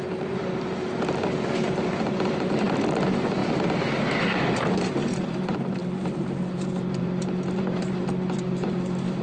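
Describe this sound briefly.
Cabin noise of a JR 185-series electric train running at speed.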